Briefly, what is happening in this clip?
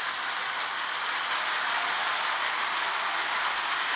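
Marx 897 prewar lithographed tinplate toy steam locomotive running with its cars on the track: a steady rattling whir of the gear mechanism and wheels. It swells and fades slightly as the train moves around the layout.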